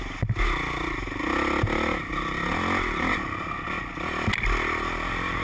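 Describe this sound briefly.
Dirt bike engine running, its pitch rising and falling with the throttle, with several sharp knocks as the bike jolts over the rough ground.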